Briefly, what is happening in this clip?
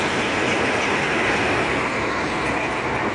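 Steady road and engine noise of a car driving along, heard from inside the car.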